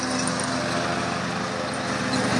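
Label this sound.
lawn mower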